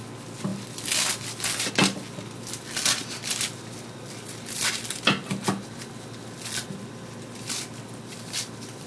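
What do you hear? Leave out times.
Kitchen knife slicing through handfuls of fresh spinach held in the hand, an irregular run of short crisp cuts.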